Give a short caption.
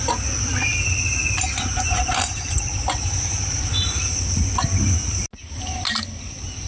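Singi catfish being cut into pieces on a boti blade: scattered sharp cuts and knocks as the blade goes through the fish, over a steady high drone of insects.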